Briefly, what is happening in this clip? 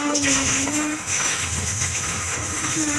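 Water running steadily from a tap, with a faint steady low tone alongside, part of changing a parrot's drinking water.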